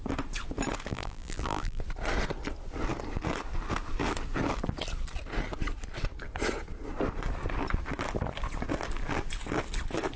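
Close-miked biting and chewing of a frosty block of ice soaked in passion fruit juice: dense, rapid crunching throughout.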